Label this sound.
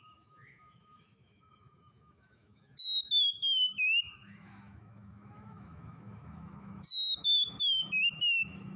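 magpie-robin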